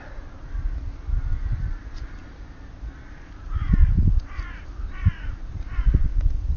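A crow cawing four times in quick succession, starting about three and a half seconds in, over low rumbling thumps.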